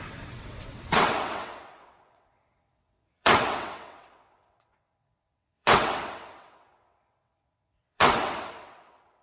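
Taurus pistol fired four times, single shots about two and a half seconds apart, each echoing for about a second down the concrete range lane. A low steady hum runs until the first shot.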